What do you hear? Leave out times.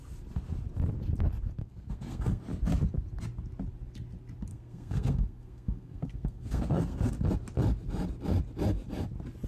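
A small folding pocketknife sawing and slicing through a corrugated cardboard box, with rough scraping and rubbing strokes as the blade is worked along the seams.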